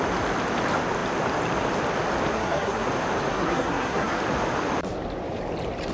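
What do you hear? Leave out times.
River current rushing and splashing around a wading angler's legs, a steady rush of water.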